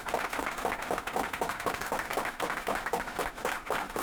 Soundscapes > Indoors
Applause (Theatre Audience - Indoors)
Long applause. Crowd of about 60 people in a small, indoors, theatre venue (full-house). "#0:21 someone is whistling entousiastically". "#1:05 people are starting leaving their seats and move toward the exit while speaking in low voices and whispers". Recorded with Tascam DR-05X portable mini recorder.
hall, whispering, whistling, whistle, Crowd